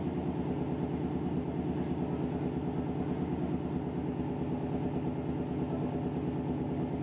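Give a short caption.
2002 Subaru WRX's turbocharged flat-four starts cold and idles steadily, through a Cobb cat-back exhaust fed by a high-flow divorced-wastegate Invidia downpipe, with no catalytic converter ahead of the downpipe.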